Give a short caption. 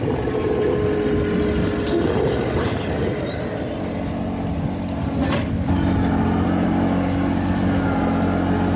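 Compact John Deere tractor's diesel engine running steadily at low speed as it pulls a small trailer, heard from behind.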